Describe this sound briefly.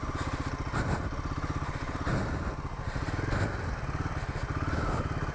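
Royal Enfield Himalayan 450's single-cylinder engine running under throttle as the motorcycle is ridden.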